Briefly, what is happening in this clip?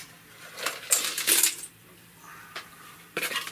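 Several short clattering and rustling noises of small objects being handled and moved about on a cluttered workbench, as a plastic mixing cup is fetched.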